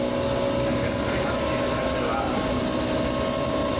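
Running noise inside the motor car of a JR 115 series electric train: a continuous rumble of wheels on rail with a steady motor and gear whine whose main tone edges slightly up in pitch.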